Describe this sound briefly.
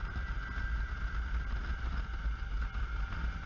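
Steady wind buffeting on a GoPro's microphone on a motorcycle riding at a constant speed, a heavy low rumble with the bike's engine and road noise mixed beneath it.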